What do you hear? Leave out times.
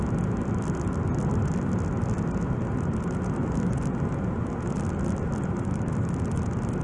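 Road noise inside a moving car's cabin: tyres on asphalt and the engine making a steady low rumble.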